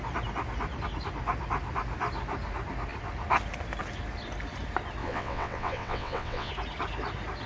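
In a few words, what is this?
dog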